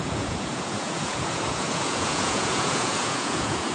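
Sea surf washing, a steady rushing noise that swells slightly in the middle.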